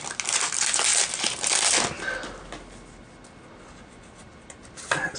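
A booster pack wrapper crinkling and tearing as it is opened, for about two seconds, then quiet with a few faint clicks near the end.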